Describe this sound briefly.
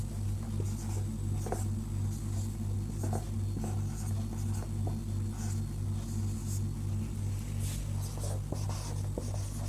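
Marker pen writing on a whiteboard: short scratching and squeaking strokes, letter by letter, over a steady low hum.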